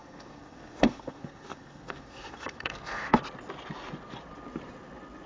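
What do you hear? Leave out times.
Handling noise.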